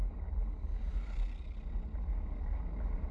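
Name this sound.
wind noise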